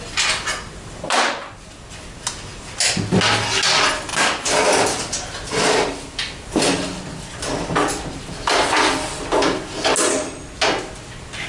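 A metal equipment rack frame being tilted and walked across the floor: a series of irregular knocks, clanks and scrapes, the sharpest clank about a second in.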